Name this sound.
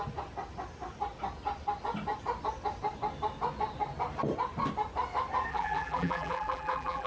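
chicken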